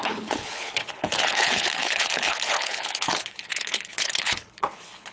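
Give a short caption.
Clear plastic wrapping being crinkled and torn open by hand.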